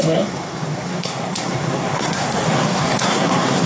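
Roller-ski pole tips striking the asphalt: a few sharp, irregularly spaced clicks as skiers pole up the hill, over a steady rushing noise.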